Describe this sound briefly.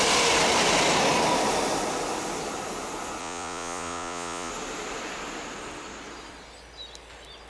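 SNCF Z 58500 RER NG double-deck electric train running at the platform, with a steady whine in several tones over its running noise that shifts a few times.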